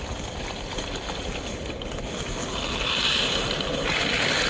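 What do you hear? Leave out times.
Scale RC crawler (Axial SCX10 II chassis) driving off-road.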